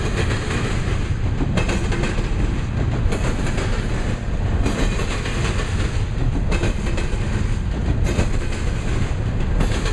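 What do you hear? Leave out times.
Double-stack container well cars of a passing freight train rolling by: a steady rumble of steel wheels on rail.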